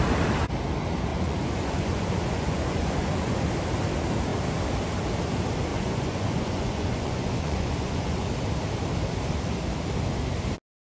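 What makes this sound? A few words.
wind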